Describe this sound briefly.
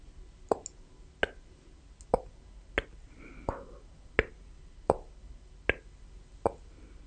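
Slow, close-miked ASMR mouth sounds.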